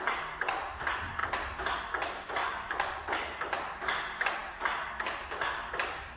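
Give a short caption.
Table tennis rally.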